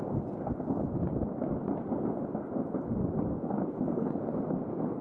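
Many fireworks going off all over the city at once, their bangs and crackles merging into a continuous rumble with no single bang standing out.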